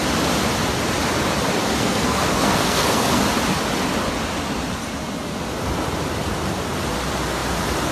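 Ocean surf: waves breaking and foaming water washing up the shore, a steady rushing that fades in at the start.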